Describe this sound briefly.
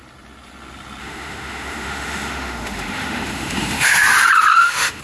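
Volkswagen Rabbit pickup's diesel engine growing steadily louder as the truck drives up and passes close by.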